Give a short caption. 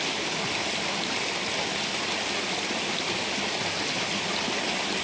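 Steady, even rush of stream water running over rock slabs.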